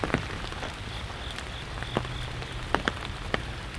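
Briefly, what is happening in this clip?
Steady rain falling on an umbrella overhead: a constant hiss with many sharp single drops ticking on the canopy.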